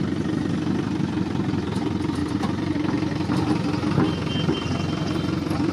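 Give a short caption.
Engine of a light goods truck running steadily at close range as the truck drives along the road.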